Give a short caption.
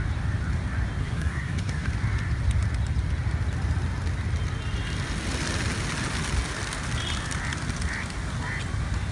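Wings of a large flock of feral pigeons flapping as they take off and circle.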